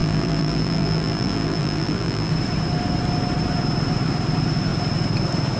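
Steady outdoor background: a low, even rumble with a constant thin high-pitched whine over it. The whine cuts off abruptly just at the end.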